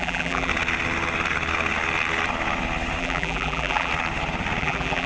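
Black Hawk-type military helicopter hovering: steady rotor and engine noise with a rapid, even beat of the blades.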